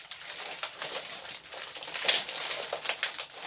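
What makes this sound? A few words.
packaging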